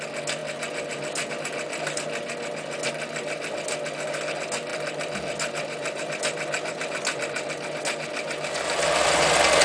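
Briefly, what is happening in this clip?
Necchi Lydia 544 electric sewing machine stitching through denim: the motor runs with rapid, even needle ticking.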